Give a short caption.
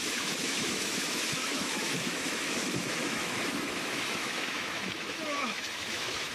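Two people running and wading into a lake, their legs churning up loud splashing spray.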